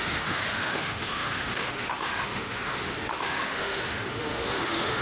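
Radio-controlled off-road racing buggies running on a dirt track, their motors whining in a high pitch that rises and falls, with sharp clicks now and then.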